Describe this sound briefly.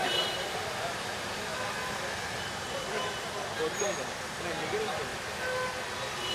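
Indistinct voices over steady traffic noise in the open air, with a few short high tones.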